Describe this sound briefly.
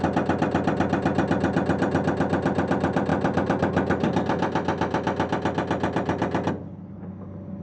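Excavator-mounted hydraulic breaker hammering its chisel into rock.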